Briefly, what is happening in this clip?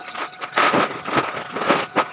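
Irregular rustling and knocking of sacks of plastic waste being handled and thrown onto a load, many short hits in quick, uneven succession.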